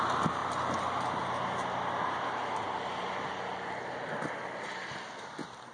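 Tyre hiss of a vehicle driving on a wet road, fading steadily as it moves away, with a few faint footsteps.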